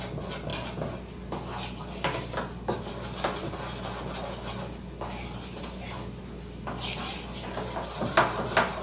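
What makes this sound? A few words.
stirring batter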